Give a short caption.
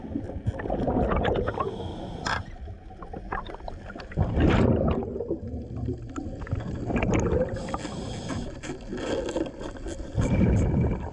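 Scuba diver breathing through a regulator underwater.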